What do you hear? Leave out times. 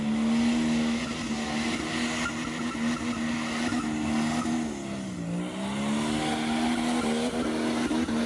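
Nissan Patrol's swapped BMW M57 twin-turbo straight-six diesel held at high, steady revs under hard load on a steep muddy climb, with the tyres spinning and throwing mud. The revs dip briefly and recover.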